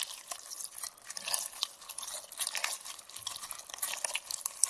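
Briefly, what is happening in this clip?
Pink slime with foam beads being pressed and pulled between fingers: an irregular stream of small wet, sticky clicks and pops.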